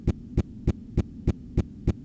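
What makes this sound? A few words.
clicking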